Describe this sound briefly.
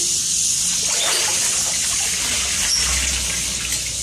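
Pond water sloshing and trickling as a man wades and works a hand dip net through it, with a few faint splashes and a steady high hiss throughout.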